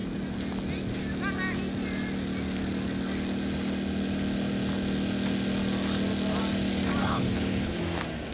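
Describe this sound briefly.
An engine running at a steady pitch, slowly getting louder.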